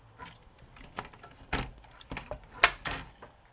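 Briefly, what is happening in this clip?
Hands working inside an opened VHS VCR, giving scattered light clicks and clacks of plastic and metal parts.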